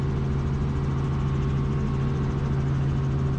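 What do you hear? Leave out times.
Small helicopter's engine and rotor running with a steady, unchanging low hum, heard from inside the cabin, as it lifts off and climbs out.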